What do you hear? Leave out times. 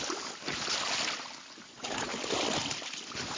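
Footsteps wading through shallow meltwater, splashing and breaking through thin ice with each step, in uneven surges.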